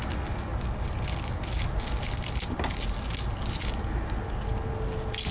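Jewelry being handled: faint scattered light clicks and rustles over a low steady hum, with a slightly louder click near the end.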